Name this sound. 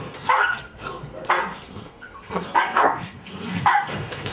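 dog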